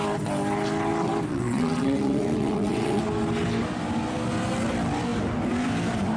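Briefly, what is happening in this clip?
Drift cars sliding sideways with tyres squealing and smoking, engines revving up and down over and over as the drivers work the throttle through the slides.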